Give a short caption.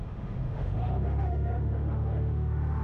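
Small outboard motor running steadily as an inflatable dinghy crosses rough rip-tide water.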